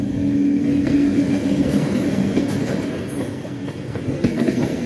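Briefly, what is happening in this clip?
ÖBB class 1144 electric locomotive and four double-deck Wiesel coaches passing at speed. A steady hum from the locomotive's cooling blowers.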